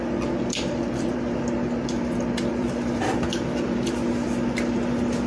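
Close-up eating sounds: chewing and wet mouth smacks with small clicks as fried seafood is picked apart by hand, over a steady low electrical hum.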